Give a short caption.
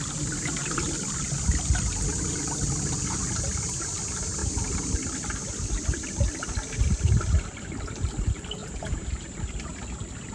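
Shallow forest creek trickling and gurgling as it runs over and between mossy rocks.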